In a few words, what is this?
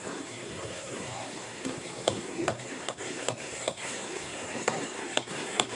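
chopping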